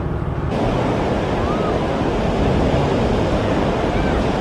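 Steady rushing beach ambience of wind on the camcorder microphone and surf, setting in just under a second in.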